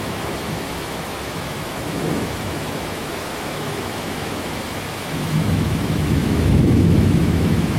Rende 2nd Rd., Bade Dist. - thunderstorm
Thunderstorms, The sound of woodworking construction
Zoom H2n MS+XY+ Spatial audio
Taoyuan City, Taiwan, 6 July 2017